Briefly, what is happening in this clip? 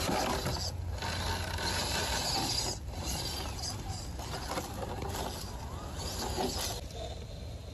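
Radio-controlled scale crawler truck driving over roots and dry leaves: its electric motor and gear drivetrain whir while the tyres crunch through leaves and twigs, with a few sharp knocks as it climbs over the roots.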